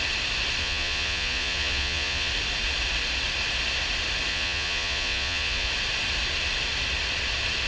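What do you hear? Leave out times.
River water at high flow pouring over a dam spillway and churning in the whitewater below: a steady, even rush with a deep rumble underneath.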